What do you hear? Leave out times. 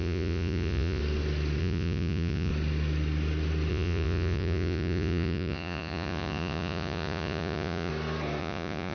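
John Deere 1025R compact tractor's three-cylinder diesel running steadily as it tows a lawn sweeper across grass.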